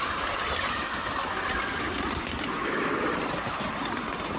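7¼-inch ridable miniature railway train running along its track, a steady rumble of wheels and locomotive with a few sharp clicks. It swells for about a second in the middle.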